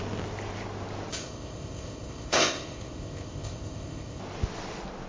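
A man moving about a small room: a few faint clicks and knocks, then one sharp click about two and a half seconds in, over a steady low electrical hum.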